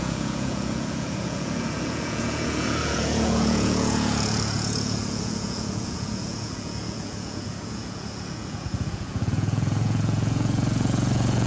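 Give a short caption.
Motor vehicle engines running and passing by.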